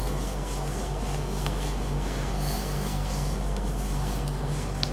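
Whiteboard eraser rubbing across a whiteboard in repeated wiping strokes, over a steady low hum.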